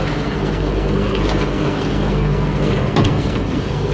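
Steady low motor hum, with a single sharp knock about three seconds in.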